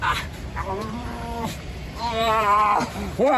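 A person's drawn-out, wordless cries: a steady held note, then a long wavering wail, then a short, louder cry that rises and falls.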